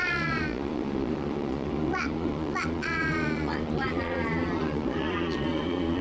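A toddler's high-pitched voice calling 'ba-ba-a' several times, over the steady low rumble of a moving train carriage.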